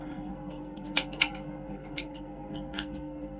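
A handful of quiet, sharp clicks from a family eating at a table, unevenly spaced, over a steady low hum.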